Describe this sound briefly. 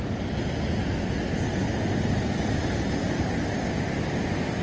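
Ocean surf: a wave breaks and washes up the sand.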